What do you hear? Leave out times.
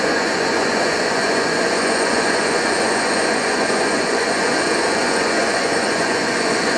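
Turbine engine of a radio-controlled model jet running steadily and heard close up, a loud even rush with a steady whine.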